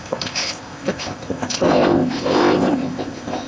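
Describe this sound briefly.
A sharp X-Acto blade slicing through wet goat skin as the excess is trimmed from around a banjo rim, along with the skin being handled and rubbed against the hoop. Irregular scraping and rasping strokes with short ticks in between.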